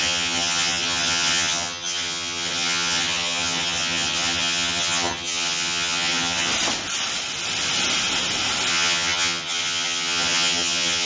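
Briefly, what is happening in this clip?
Industrial laser cutter cutting sheet panels.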